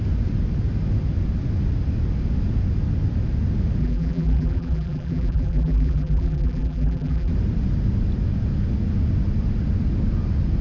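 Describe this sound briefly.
Steady low rumble of a jet airliner's engines and rushing air, heard inside the passenger cabin during the climb after take-off.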